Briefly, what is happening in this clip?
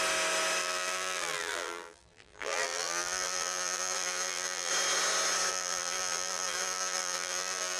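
Stihl chainsaw held at full speed, cutting into the wood of a carved bear's face with a steady high whine.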